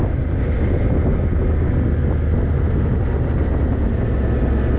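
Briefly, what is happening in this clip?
Yamaha TDM900's parallel-twin engine running steadily as the motorcycle is ridden through curves, with wind noise on the microphone.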